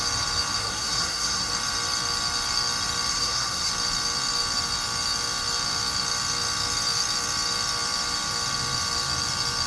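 Lennox Merit heat pump outdoor unit running in heating mode: a steady mechanical hum with several constant high whining tones. The low hum swells about three quarters of the way through.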